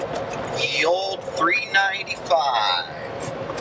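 Steady road noise inside a Jeep's cabin at highway speed, with a person's voice speaking over it from about one to three seconds in.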